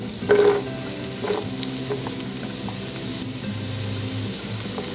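Diced red onion sizzling in hot olive oil in a nonstick pot as it is tipped in, a steady frying hiss with a brief louder patch about half a second in.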